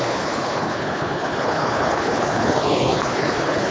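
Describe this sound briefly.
Ocean surf breaking on a rocky shore, a steady rushing wash.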